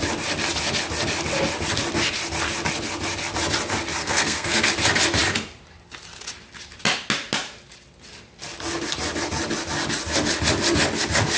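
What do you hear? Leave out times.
80-grit sandpaper rubbed back and forth by hand over the blistered paint of an aluminium Ford Mustang hood, scraping away flaking paint and corrosion in rapid strokes.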